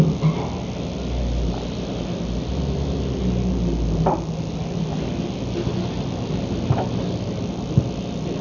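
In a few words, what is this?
baby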